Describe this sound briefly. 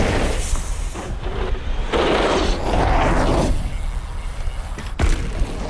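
Mountain bike on dirt jumps.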